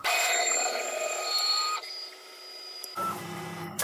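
CNC router running an automatic tool change: the axis drives whine with several steady tones as the spindle travels, settling to a quieter whine and hum, with a short sharp clack about four seconds in.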